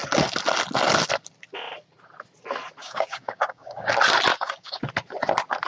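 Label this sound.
card packaging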